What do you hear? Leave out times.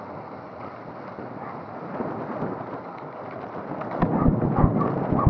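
Mountain bike with a rigid fork being ridden over the trail, its frame and parts rattling and knocking under wind rumble on the microphone.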